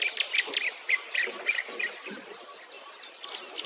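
Small birds chirping and twittering in quick, irregular short notes, with a faint steady high whine above them.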